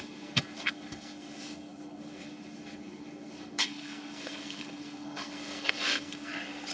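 Boat's outboard motor running steadily at trolling speed while a walleye is reeled in and lifted aboard. A few sharp knocks from handling, the loudest near the end.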